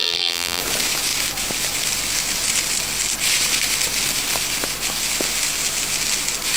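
Soft scratches and a few small clicks from a thin wire ear pick working inside an ear canal, over a steady faint hiss.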